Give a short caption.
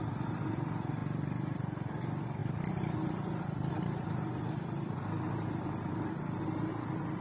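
Motorcycle engine running steadily at travelling speed on a dirt track, heard from on board the bike.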